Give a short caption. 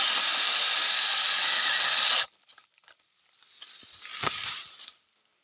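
Cordless battery-powered mini chainsaw running and cutting through a small tree trunk and branch: a steady high motor whine in long runs.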